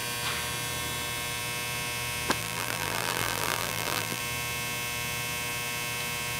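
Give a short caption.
Steady electrical mains hum.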